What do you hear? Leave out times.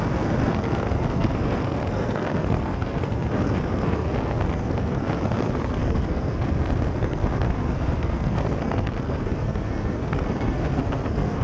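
Sport motorcycle at road speed: wind rushing over the microphone, with the engine running underneath.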